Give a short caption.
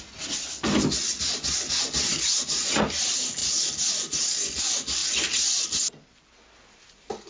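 Rusty metal files handled and knocked in water in a plastic tub.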